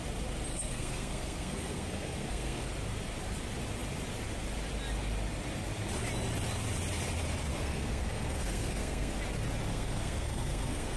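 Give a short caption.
Street traffic noise: a steady low rumble of road vehicles with passers-by's voices.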